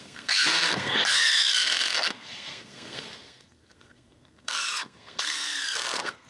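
Cordless impact driver driving screws into a pressure-treated timber board: four runs of the motor in two pairs, each a short spurt then a longer run, the pitch rising and falling as each screw goes in.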